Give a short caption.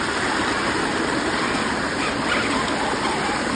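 Steady rush of a small creek spilling over a low bank in shallow cascades.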